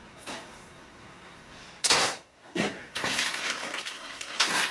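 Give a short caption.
Metal clinks and a sharp clatter of tools.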